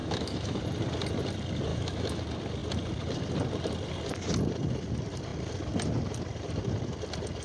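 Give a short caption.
Motorcycle riding over a rough dirt track: a steady, noisy rumble of engine and road noise, with scattered knocks and rattles from the bumps.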